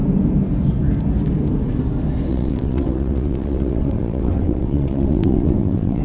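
2015 Ducati 1299 Panigale's 1285 cc Superquadro L-twin engine idling steadily.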